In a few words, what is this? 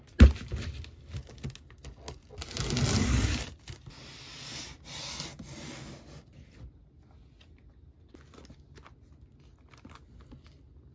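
packaging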